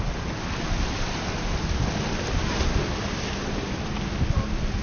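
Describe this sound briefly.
Wind buffeting the microphone over the steady wash of choppy harbour water.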